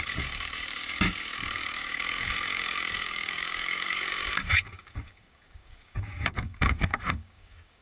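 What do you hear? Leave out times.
Chainsaw idling steadily after a cut.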